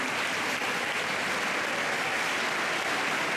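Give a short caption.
A large crowd applauding.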